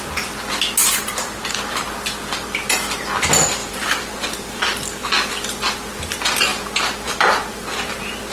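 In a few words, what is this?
cutlery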